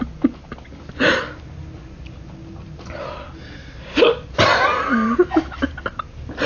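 A man hiccuping several times between gasping breaths, his hiccups brought on by eating hot chilli. The sharpest hiccup comes about four seconds in and is followed by a long voiced exhale.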